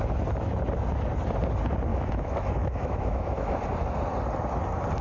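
Steady road noise of a car driving, heard from inside the cabin, with a strong low rumble and no distinct events.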